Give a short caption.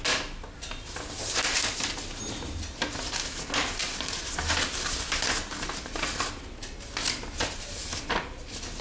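Irregular rustling and crinkling with scattered sharp clicks and knocks.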